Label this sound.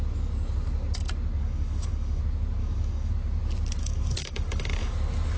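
circuit board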